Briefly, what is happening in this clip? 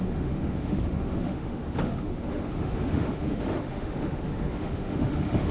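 A car driving slowly along a rough road.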